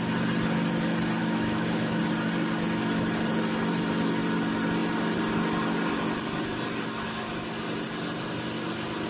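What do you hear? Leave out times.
CNC wood turning and sanding lathe running, spinning a wooden cylinder against its brush sanding wheel: a steady motor hum under a broad hiss.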